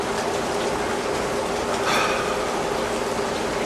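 Steady hiss of pouring rain, with a faint steady hum underneath and one short breath about halfway through.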